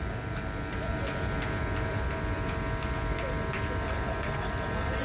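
Railway station ambience around a passenger train standing at the platform: a steady hum with several high, steady tones running through it, and a few faint clicks.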